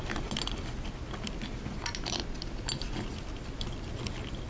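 Small, irregular clicks and taps of metal mounting screws against the diaphragm fuel pump's cover on a carburetor, as they are fitted by hand and started in their holes.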